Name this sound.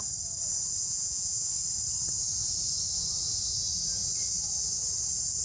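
insects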